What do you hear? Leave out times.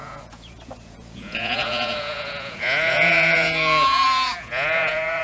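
Sheep bleating: about a dozen separate quavering calls, some deeper and some higher-pitched, with short pauses between them.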